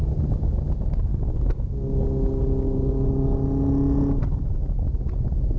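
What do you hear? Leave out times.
Honda CBX750 cafe racer's inline-four engine pulling along a lane, its note climbing in each gear and dropping away at each shift or roll-off, several times over. Constant wind rush on the bike-mounted microphone.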